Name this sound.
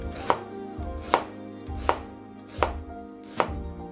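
knife chopping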